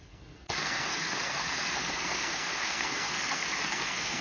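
Water from a rock fountain spilling over its rim and splashing into the basin below: a loud, steady rush that starts abruptly under a second in. Before it, quiet outdoor garden ambience.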